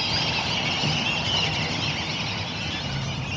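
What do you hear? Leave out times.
A dense chorus of many birds calling at once, a continuous busy chatter of short, high calls.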